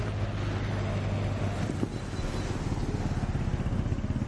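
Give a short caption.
Wind rushing over the microphone with motor vehicle and road noise underneath.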